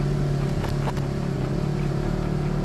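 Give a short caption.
Side-by-side UTV engine running at a steady speed while driving along a muddy trail.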